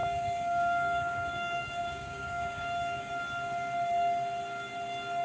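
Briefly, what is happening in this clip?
Outdoor air raid siren (civil defense warning siren) sounding its scheduled weekly test. It holds a steady two-note wail at full pitch, and its loudness swells and fades slowly.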